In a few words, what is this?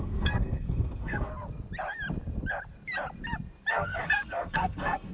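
dogs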